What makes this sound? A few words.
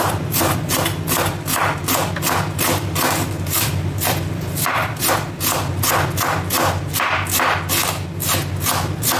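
knife chopping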